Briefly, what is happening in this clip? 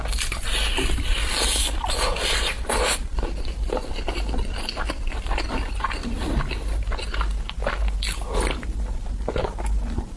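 Close-miked chewing and biting of a sauce-coated fried skewer.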